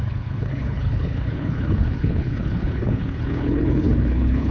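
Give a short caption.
Motorcycle engine running while being ridden.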